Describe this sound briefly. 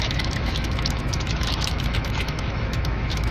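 Paper sandwich wrapper crinkling and a mouth biting and chewing a chicken biscuit: a run of small irregular clicks and rustles over a steady low hum.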